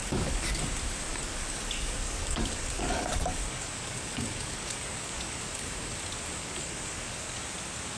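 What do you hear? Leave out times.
Metal camping mugs clinking and knocking against the metal S-hooks and rack as they are hung up, with scattered sharp clinks and a few short metallic rings, over a steady hiss of rain and wind on the tent.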